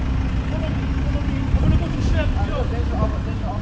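A car engine idling: a steady low rumble with a faint held hum that fades about halfway through.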